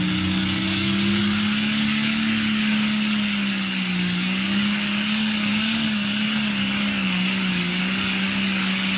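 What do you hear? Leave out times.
Turbocharged diesel super stock pulling tractor at full throttle under load, dragging a weight-transfer sled.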